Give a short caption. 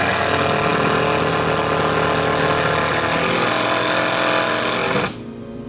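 Power drill driving into the wooden frame: a brief rattling burst.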